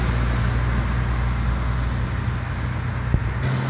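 Outdoor ambience: a steady low mechanical hum, with short, faint, high insect chirps every second or so. One sharp click comes a little past three seconds in.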